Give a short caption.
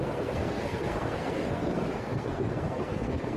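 Sea surf washing steadily onto a sandy beach.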